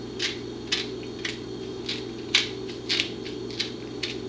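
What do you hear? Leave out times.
A Pembroke Welsh Corgi gnawing a whole beef Achilles tendon chew: irregular sharp crunches and clicks of teeth on the tendon.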